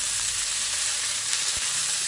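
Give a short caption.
Shredded cabbage sizzling in hot oil in a metal kadai as it is stirred with a spatula: a steady frying hiss with stirring in it.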